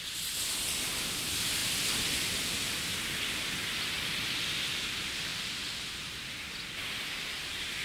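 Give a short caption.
Small waves washing onto a sandy beach: a steady hiss of water that rises and falls in slow surges.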